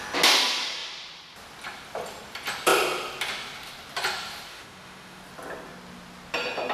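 A series of sharp metal clanks and knocks, each ringing briefly, from tools and parts being handled on a steel vehicle chassis. The hits come irregularly and bunch together near the end.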